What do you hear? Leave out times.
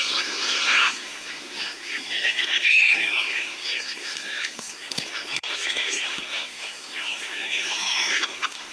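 Players shouting and calling to one another across an Australian rules football field, the voices thin and distant.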